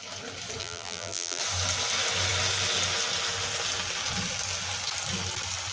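Hot oil sizzling steadily as noodle pakoras deep-fry, getting louder about a second in.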